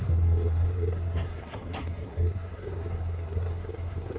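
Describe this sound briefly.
Diesel dump truck engine, first running under way over rough dirt.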